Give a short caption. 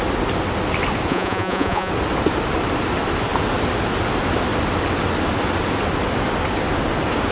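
Woodland ambience.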